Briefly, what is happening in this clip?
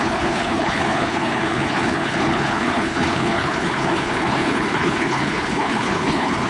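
Challenger MT765D tracked tractor working under load, pulling a Farmtec rotary plough through the soil: a steady engine and drivetrain drone with a constant whine that holds unchanged.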